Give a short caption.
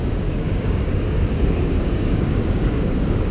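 Steady low rushing noise with no distinct events, its level flat throughout.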